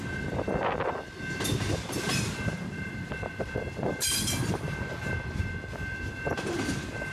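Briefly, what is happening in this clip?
Loaded double-stack intermodal train's well cars rolling past at a grade crossing: a steady heavy rumble with wheels clacking at irregular intervals, and a steady high-pitched tone above it.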